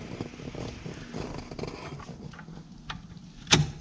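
Light handling noises of plastic soda-fountain dispenser parts over steady background room noise, with a small click about three seconds in and a sharp plastic knock near the end as a diffuser is pushed up into a dispenser valve.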